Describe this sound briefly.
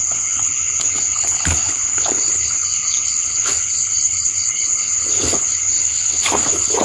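Night chorus of frogs and insects.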